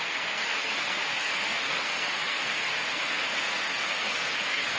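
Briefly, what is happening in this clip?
A waterfall pouring down a rock face and splashing onto rocks at its base, making a steady, even rush of water.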